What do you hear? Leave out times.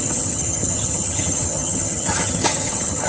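Steady high-pitched drone of a tropical forest insect chorus, with scattered sharp snaps and knocks now and then.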